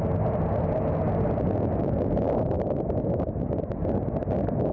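Storm noise on a longline fishing boat's deck at sea: wind buffeting the microphone in a loud, steady, low rumble, with scattered small ticks from rain and spray in the second half.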